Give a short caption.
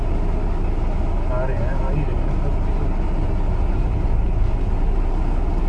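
Steady low engine and drivetrain rumble heard from inside the cab of an off-road 4x4 crawling over a rocky, stony riverbed track, with occasional knocks as the tyres go over stones.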